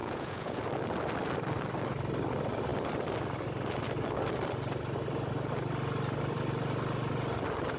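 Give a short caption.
A vehicle's engine running as it drives along a rough dirt track, with wind buffeting the microphone.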